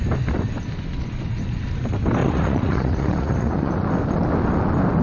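Wind buffeting the microphone and wheels rolling fast over a dirt trail, with a few short knocks early on; the rolling noise grows denser and louder about halfway through.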